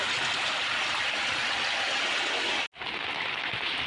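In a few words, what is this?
rain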